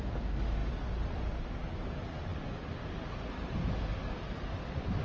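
Steady city street noise with a deep, even rumble, like traffic and wind on the microphone.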